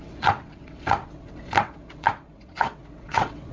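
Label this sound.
knife chopping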